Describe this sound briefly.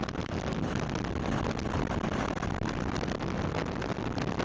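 Microlight trike in flight: its engine running steadily under a constant rush of wind over the microphone.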